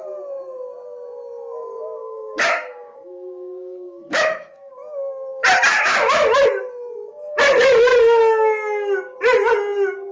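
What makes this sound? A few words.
dog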